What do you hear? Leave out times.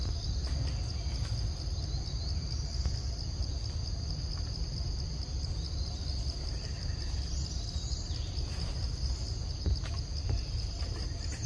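Steady high-pitched drone of a forest insect chorus, over a low rumble.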